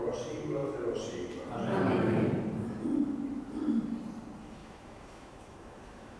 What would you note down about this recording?
Eucharistic celebration of the Roman Catholic Church on a conventional monday.